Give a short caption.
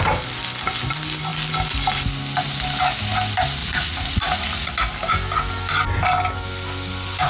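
Sliced mushrooms frying in hot oil in a nonstick pan.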